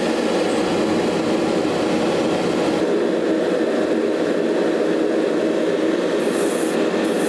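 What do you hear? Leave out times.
Steady drone of a hobby spray booth's extraction fan.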